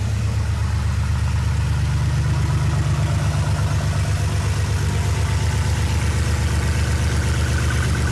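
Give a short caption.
BMW E46 straight-six running loudly just after start-up through newly fitted stainless steel tubular headers that replace the catalysed factory manifolds. It idles steadily.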